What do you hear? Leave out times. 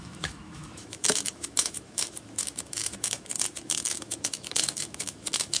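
Hands squeezing and kneading slime.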